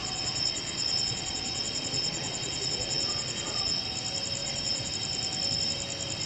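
Crickets chirring steadily, a continuous fast-pulsing high trill, with faint on-and-off lower notes beneath it.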